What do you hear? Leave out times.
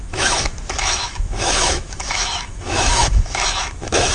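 Round chainsaw file stroked by hand across the cutters of a skip-tooth, round-ground saw chain, sharpening each tooth.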